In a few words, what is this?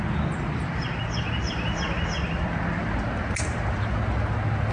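pruning shears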